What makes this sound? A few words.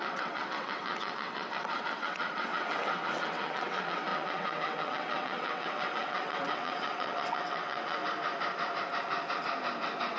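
steam locomotive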